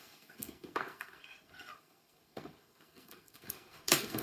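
Cardboard toy box and its plastic packaging being handled and pulled open by hand: scattered short rustles and knocks, with a louder burst of rustling about four seconds in.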